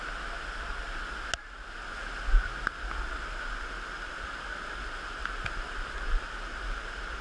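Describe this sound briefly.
Cascading waterfall water rushing steadily over rock steps, heard close up from within the falls, with a few sharp knocks and deep rumbling of water hitting the microphone; faint voices in the background.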